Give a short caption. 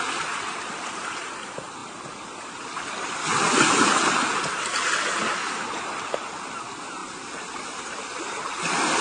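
Gentle ocean waves breaking and washing up onto a beach, six in turn. Each comes in as a rush of surf that dies back to a soft hiss before the next.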